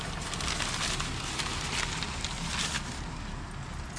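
Wind buffeting the microphone, a steady low rumble, with light rustling of newspaper and paper towels being handled.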